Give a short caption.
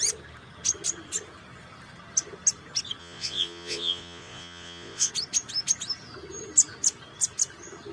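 Male kolibri ninja (purple-throated sunbird) singing: a long run of sharp, high chirps broken by short rapid trills.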